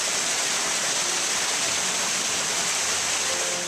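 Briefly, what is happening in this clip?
Small rocky stream splashing down a low cascade into a pool: a steady rush of running water.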